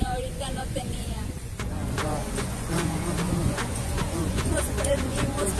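Indistinct talking over a steady low rumble, with scattered short clicks from about two seconds in.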